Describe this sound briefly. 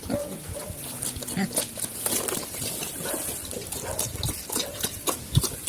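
A black sow and her piglets of the Cambodian Chrouk Kandorl breed grunting in their straw nest.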